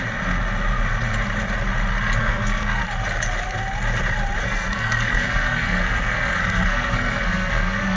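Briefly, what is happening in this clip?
Speedcar engine at racing speed, heard close up from an onboard camera behind the driver. It runs loud and continuously.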